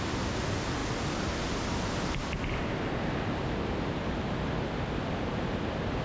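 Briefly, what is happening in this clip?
Steady roar of a large waterfall: rushing water heard as an even, unbroken hiss, its tone shifting abruptly a few times.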